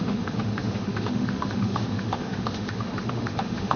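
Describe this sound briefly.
A Shepherd-mix puppy licking a person's hand: a fast irregular run of small wet clicks and smacks, over a low steady hum.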